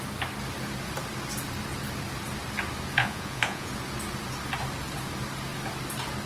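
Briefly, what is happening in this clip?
Spatula and metal utensil knocking and scraping against a frying pan while stir-frying meat and vegetables.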